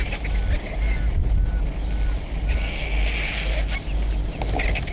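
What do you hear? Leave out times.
Vultures squabbling over a carcass, giving harsh squealing and hissing calls in bouts.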